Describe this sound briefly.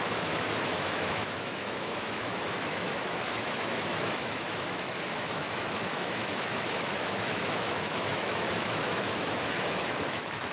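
Dense firecracker barrage: long strings of firecrackers going off together in a continuous, unbroken crackle.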